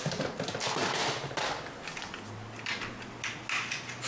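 Sharp plastic clicks and knocks from a carburetor jet-kit case being handled and its lid opened, the small jets shifting in its compartments; the clicks come in a cluster near the start and again about three seconds in.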